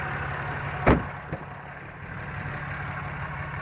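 A 6.7-litre Cummins diesel idling with a steady low hum. A single sharp clunk comes about a second in, with a fainter knock half a second later.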